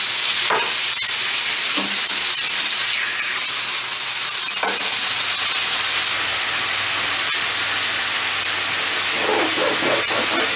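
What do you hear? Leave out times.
Thin-sliced beef sizzling in oil in a frying pan, stirred with a wooden spatula that clicks against the pan.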